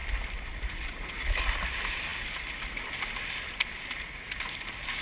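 Sea water rushing and splashing around an Epic V10 Sport surfski's hull and paddle blades as it is paddled through choppy, breaking water, over a low wind rumble on the deck-mounted microphone. One sharp click a little before four seconds in.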